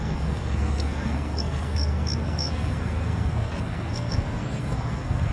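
Outdoor ambience with insects chirping: scattered short, high chirps over a steady low rumble.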